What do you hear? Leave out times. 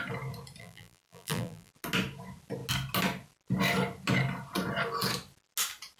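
Plastic K'nex rods and connectors clicking and snapping together as pieces are handled and fitted, an uneven series of short clicks and rattles.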